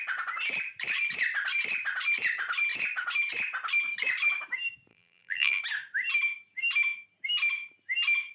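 Grey francolin calling loudly: a fast, dense run of ringing repeated notes for about five seconds. After a brief pause it slows to separate rising notes, about two a second.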